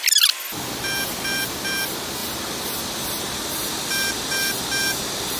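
Two groups of three short, high beeps about three seconds apart from the MJX Bugs 2W drone's radio transmitter: its low-voltage warning that the flight battery is running down. Two brief scratchy rasps open the sound, and a steady hiss comes in about half a second in.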